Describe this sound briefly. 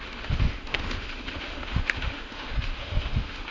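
Mountain bike rolling along a dirt trail: a steady rush of tyre noise over the dirt and gravel, with scattered sharp clicks and rattles and low knocks from bumps.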